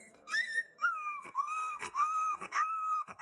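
Very young husky puppy crying in a string of about seven short, high-pitched whining squeals, each arching briefly in pitch.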